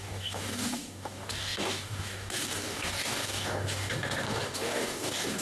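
Scattered knocks and rustles from a phone being handled and moved about, over a steady low hum, with a few short, faint bird chirps.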